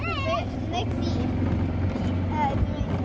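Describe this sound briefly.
Small open cart being driven along a dirt track: a steady low drone from its motor and the ride.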